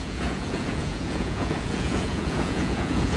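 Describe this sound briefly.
Steam train approaching and growing steadily louder, its wheels clattering over the rail joints.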